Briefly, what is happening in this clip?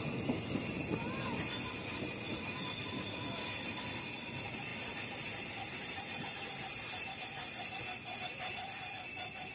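Passenger train slowing as it runs into a station.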